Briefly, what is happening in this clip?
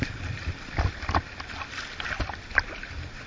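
Whitewater kayak running a rapid, heard from a camera mounted on the boat: faint rushing water with scattered sharp knocks and splashes against the hull and paddle.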